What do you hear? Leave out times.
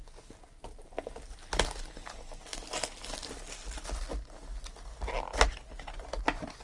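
Clear plastic shrink-wrap being torn and crumpled by hand as sealed trading-card boxes are unwrapped: a few light clicks.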